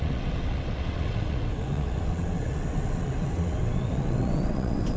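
Twin Pratt & Whitney PW615F turbofans of a Cessna Citation Mustang heard from inside the cockpit: a steady low rumble and hiss, with a thin whine that rises about three and a half seconds in and then holds as thrust is brought up for takeoff.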